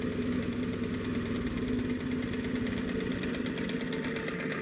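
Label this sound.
walk-behind tractor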